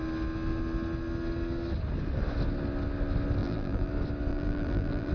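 Motorcycle engine running steadily at road speed, with wind rumbling on the microphone. A little over one and a half seconds in, the engine note breaks off for about half a second, then comes back at a slightly different pitch.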